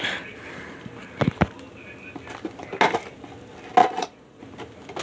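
Handling noise: a few sharp taps and knocks, the loudest about three and four seconds in, as a cardboard toothpaste box is handled and set down on a bathroom sink counter.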